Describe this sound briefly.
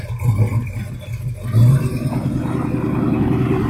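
Early-1970s Ford Mustang's engine as the car pulls away and accelerates.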